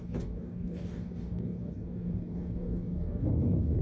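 City bus interior: the engine and drivetrain run as a steady low drone with a constant hum, and there is a brief knock about half a second in. The rumble grows louder and rougher about three and a half seconds in, as the bus gets moving after its doors close.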